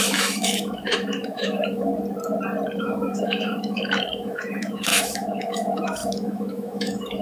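A person chewing food, with small clicks and scrapes of a plastic fork in a foam takeout container and two sharper scrapes, one at the start and one about four and a half seconds in, over a steady low hum.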